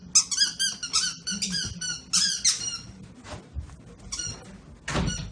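A dog chewing a squeaky toy, squeezing out quick runs of short, high squeaks, several a second, with brief pauses between runs.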